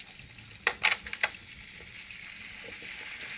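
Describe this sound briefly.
Aluminium foil reacting violently with concentrated sodium hydroxide, sizzling and fizzing as the gas bubbles off.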